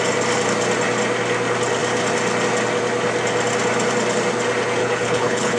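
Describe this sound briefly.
Clausing metal lathe running steadily with the half-nut engaged, the carriage feeding along the lead screw on an Acme thread-cutting pass. It is a constant machine hum with a steady tone.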